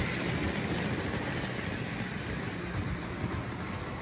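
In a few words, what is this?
model train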